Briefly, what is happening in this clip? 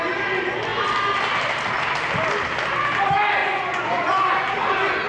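Basketball bouncing on a hardwood gym floor during a youth game, with spectators' and players' voices echoing in the gym throughout.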